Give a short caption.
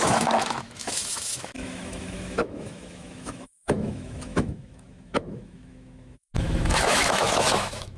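A car tyre rolling over and crushing brittle plastic objects, such as a strand of plastic bead necklace and plastic toys, heard as several separate bursts of crunching and crackling with sharp snaps between them.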